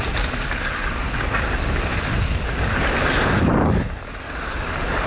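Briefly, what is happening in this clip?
Wind buffeting the microphone of a mountain biker's camera during a fast descent, over the rumble of knobby tyres rolling on a packed-dirt trail. The rush rises and dips a few times as the speed changes over the trail's rollers and berms.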